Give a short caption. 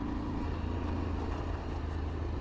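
Yamaha Tenere 700's 689 cc parallel-twin engine running steadily while the motorcycle is ridden at speed over a bumpy gravel road, with a few short knocks.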